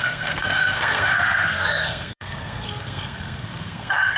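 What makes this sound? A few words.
rooster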